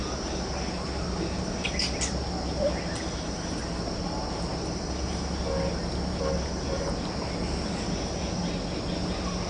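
Steady high-pitched insect drone over a low background hum, with a few short clicks about one and a half seconds in.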